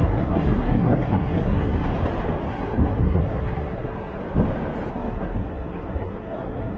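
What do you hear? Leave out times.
Trains running on the tracks at Tokyo Station.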